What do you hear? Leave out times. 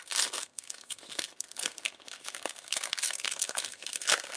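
Plastic wrapper of a ration cereal bar crinkling and tearing as it is cut open with a knife and peeled off the bar, a dense run of irregular crackles.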